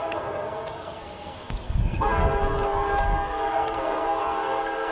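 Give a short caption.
A train passing nearby.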